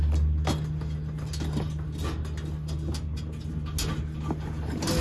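Light clicks and rattles of a wire cage trap being handled, with fabric rustling, over a steady low hum. A louder thump comes at the very end.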